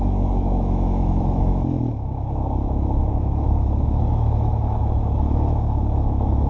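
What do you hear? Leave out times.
Honda ATV engine running as the quad is ridden, its pitch rising and falling a few times with the throttle.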